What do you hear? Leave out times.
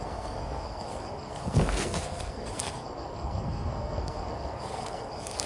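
Crickets chirping steadily and faintly.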